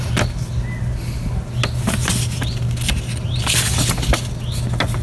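Pages of a paper instruction manual being handled and turned: soft rustling with scattered small clicks and taps, over a low steady hum.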